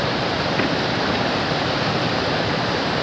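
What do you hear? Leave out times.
Fast-flowing river rushing over boulders, a steady, even rush of water.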